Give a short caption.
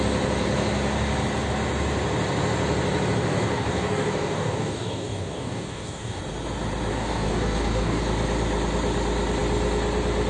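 Scania 113M 320's straight-six diesel running under a heavy load, heard from inside the cab.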